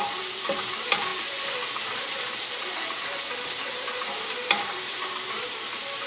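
Diced onion, carrot and bell pepper sizzling in butter and a little oil in a stainless steel pot, stirred with a spatula that scrapes and knocks against the pot a few times.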